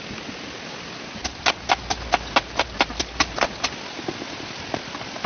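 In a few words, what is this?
knocking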